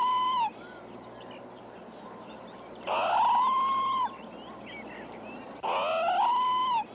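Parrot calling three times, about three seconds apart: each call is loud, rising and then held for about a second. Fainter chirps of other birds come between the calls.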